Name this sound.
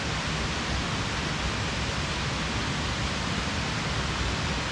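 ambient noise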